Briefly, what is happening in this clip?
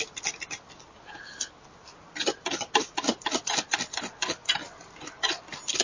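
Knife blade scraping the scales off a whole black sea bass on a plastic cutting board.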